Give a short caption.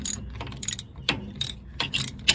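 Socket wrench ratchet clicking in quick runs of strokes as a loosened 13 mm bolt on a differential speed sensor is backed out.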